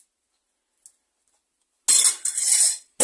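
Stainless steel pan clattering against metal twice as it is put down, about one and a half and two and a half seconds in, bright metallic clanks.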